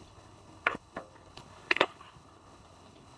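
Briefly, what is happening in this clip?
Gravy bubbling and sizzling in a cast iron Dutch oven as a wooden spoon stirs it, with several sharp knocks of the spoon against the pot.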